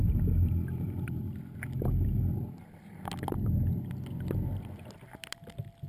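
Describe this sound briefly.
Muffled underwater sound from a camera in a waterproof housing just below the surface: water churning and sloshing with scattered sharp clicks and knocks.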